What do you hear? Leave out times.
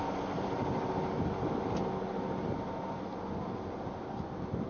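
Class 159 diesel multiple unit pulling away, its underfloor diesel engines running under power over the wheels on the rails.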